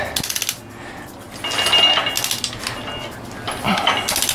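Ratchet head of a long wrench clicking in three quick runs as the handle is swung back between pulls, tightening the crankshaft main bearing bolts on a Mini Cooper S engine block, with light scraping of metal between the runs.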